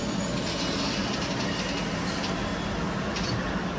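DSB double-deck Twindexx passenger train, hauled by a Siemens Vectron electric locomotive, rolling slowly along the platform as it comes to a stop. It makes a steady low rumble, with a few short clicks near the end.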